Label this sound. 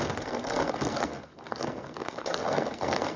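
plastic packet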